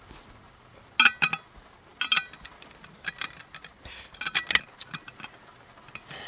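A scattered series of light clicks and clinks, small hard objects knocking with a short metallic ring, coming in small clusters of two or three.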